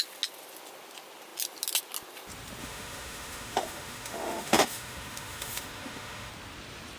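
Aluminium beer can being opened: small clicks as the finger works the pull-tab, then the sharp crack and fizz of the tab breaking the seal about two seconds in. Near the end of the first half come a few short gulps as the beer is drunk from the can.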